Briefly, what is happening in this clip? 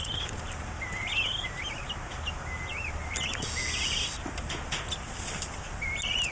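A flock of guinea fowl calling on and off with short rising-and-falling chirps, several in quick succession at a time. A few brief knocks or flutters break in now and then.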